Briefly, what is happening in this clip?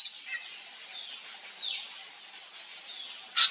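Drongo calling.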